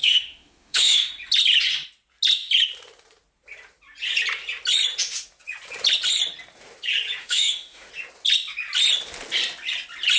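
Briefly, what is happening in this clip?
Budgerigar chattering in rapid, high chirps that come in bursts, with a few short pauses.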